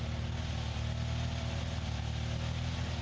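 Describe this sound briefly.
ATV engine running under steady throttle while the quad struggles through deep mud.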